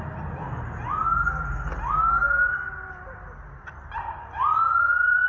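Emergency vehicle siren sounding in short rising whoops, each climbing quickly and levelling off, about four times, the last held longer. A low rumble underneath drops away near the end.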